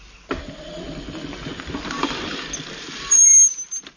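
Small yellow mini dirt bike riding in, its motor running with a high whine that is loudest just before the end.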